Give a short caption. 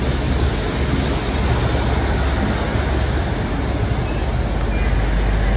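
Steady low rumble inside a standing train's cabin.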